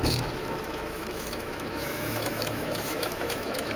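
An off-road vehicle creeping over rough ground, heard from inside the cabin: the engine runs low and steady under a stream of small clicks and rattles, with a thump just after the start.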